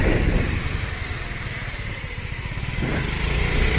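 Honda moped's engine running as it rides along, with a low rumble. The sound eases off about a second in and builds again near the end.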